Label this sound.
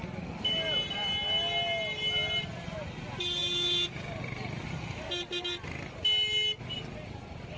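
car horn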